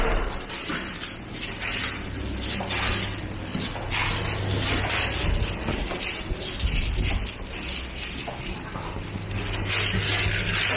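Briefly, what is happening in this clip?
Footsteps, rustling and scattered light knocks of someone walking through a hotel, over a low steady hum.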